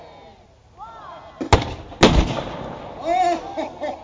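FV433 Abbot self-propelled gun's 105 mm gun firing: two loud bangs about half a second apart, the second louder with a longer rumbling tail.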